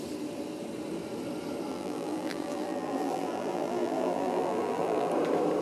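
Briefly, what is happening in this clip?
Passenger train in motion, heard from inside the carriage.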